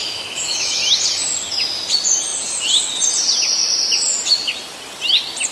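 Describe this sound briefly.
Forest birds calling.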